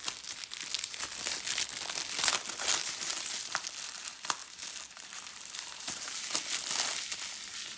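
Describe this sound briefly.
Plastic shrink wrap being cut and peeled off a Blu-ray case.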